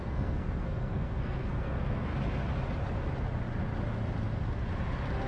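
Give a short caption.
Steady rumble of a vehicle on the move.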